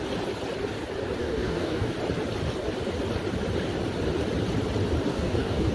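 Fast river water rushing steadily over rocks in white-water rapids.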